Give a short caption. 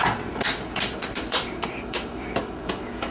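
A toddler's high, wavering voice for the first moment.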